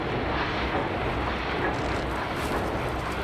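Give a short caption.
HG/S class superheated 2-8-0 steam locomotive working a freight train.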